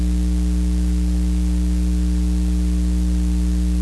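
Steady electrical hum with a low background hiss, unchanging throughout; no other sound.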